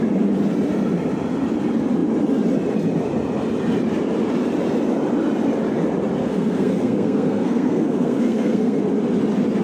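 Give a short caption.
Freight train of open-top gondola wagons rolling past close by: a continuous loud rumble of steel wheels on the rails.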